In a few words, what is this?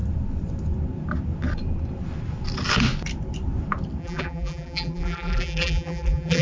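knife chopping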